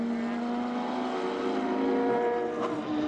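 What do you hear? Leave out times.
Endurance racing prototypes and GT1 race cars passing at speed one after another, their engines rising and falling in pitch through gear changes and pass-bys.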